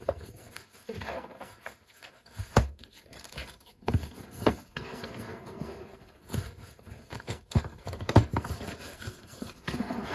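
A cat pawing and scratching at a cardboard file box: irregular taps, knocks and scrapes of claws and paws on the cardboard, with a longer stretch of rustling scraping about nine and a half seconds in.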